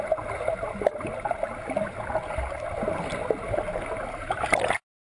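Muffled bubbling and splashing of a swimmer's front-crawl strokes, picked up underwater, full of small irregular clicks; it cuts off suddenly near the end.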